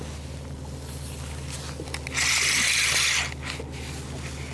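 Spinning reel being cranked in steadily, giving a low even whir, with a scraping rustle lasting about a second around the middle. The line is coming in with a tautog hooked that the angler did not feel take the bait.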